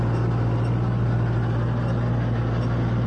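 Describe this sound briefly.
Kubota MU4501 tractor's four-cylinder diesel engine running steadily under load, pulling an 8-foot rotavator through the soil. It is a loud, even drone that holds one pitch throughout.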